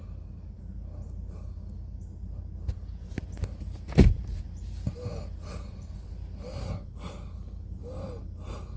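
Handling sounds from a handheld scan tool: light clicks of its buttons being pressed, with one sharper knock about halfway through, over a steady low hum inside a car. A few faint vocal murmurs come in the second half.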